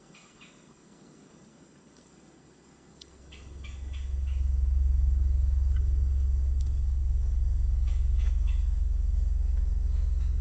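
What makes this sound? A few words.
rumble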